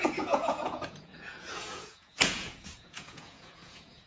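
Men's voices and a little laughter in a small room, then a single sharp smack about two and a half seconds in.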